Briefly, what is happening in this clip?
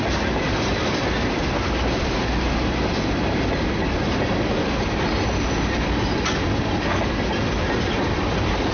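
Freight cars rolling past at steady speed: a continuous rumble and clatter of steel wheels on the rails, with a few sharp clanks.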